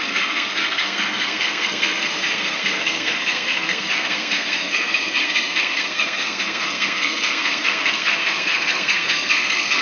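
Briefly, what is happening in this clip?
N gauge model trains running on the layout.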